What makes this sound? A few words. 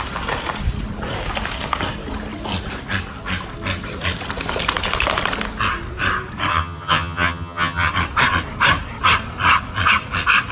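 dog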